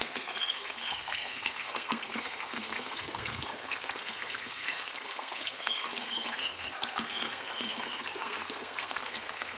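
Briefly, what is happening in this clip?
A thin stream of water pouring steadily from a pipe into a partly filled pool, splashing and trickling. Birds chirp now and then above it.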